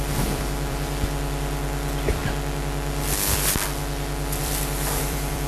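Marker writing on a whiteboard: a few faint strokes and ticks, then a short scratchy stroke ending in a sharp tap about three and a half seconds in, over a steady hum.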